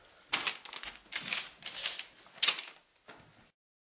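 A paper road map rustling and crinkling under gloved hands in several short bursts, cutting off abruptly near the end.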